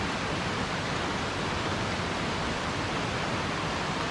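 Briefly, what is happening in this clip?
Steady rushing water: an even hiss with no separate drops, knocks or voices.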